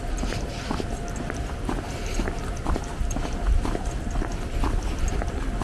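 Footsteps of shoes on brick-paved pavement at a steady walking pace, about two steps a second, over a low rumble.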